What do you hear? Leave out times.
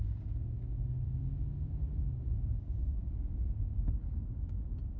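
Car driving, heard from inside the cabin: a steady low engine and road rumble.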